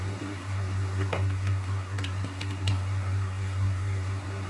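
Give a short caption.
Liquid poured from a plastic bottle into a glass beaker.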